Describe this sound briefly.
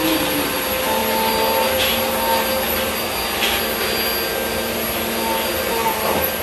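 A motor-driven blower running steadily: an even rush of air with a faint motor whine in it.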